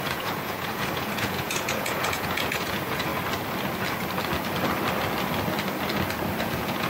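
OO gauge model locomotive, a Hornby Mallard body on a Flying Scotsman chassis and motor, running steadily with a train of coaches: a faint motor hum and the wheels rolling on the track, with a run of light clicks about one and a half to two and a half seconds in.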